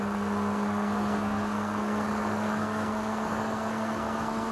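Steady wind rush from the slipstream of a moving car, striking an old pedestal fan held out of the car window, with a steady low hum underneath.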